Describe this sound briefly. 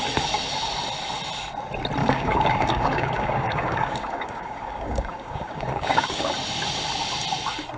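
Scuba diver breathing through an open-circuit regulator underwater: a hissing inhale.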